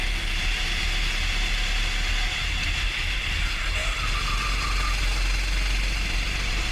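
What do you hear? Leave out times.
Racing kart engine running hard on track, recorded onboard: a loud, steady drone whose pitch sweeps up and down a few times as the revs change.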